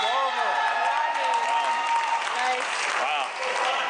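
Dodgeball players shouting and cheering, with clapping, as the match ends. A steady tone runs for about the first two seconds.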